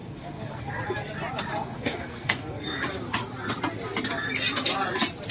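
A heavy fish-cutting knife chopping through fish on a wooden stump block: sharp knocks at an irregular pace, about ten in all, with people talking in the background.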